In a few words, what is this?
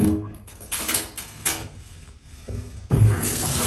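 bathtub tap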